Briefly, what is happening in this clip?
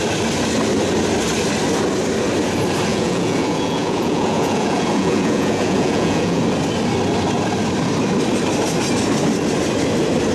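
Mixed freight train of reefers, hoppers, tank cars and boxcars rolling steadily past close by: a continuous rumble of wheels on rail with the clickety-clack of wheels over rail joints.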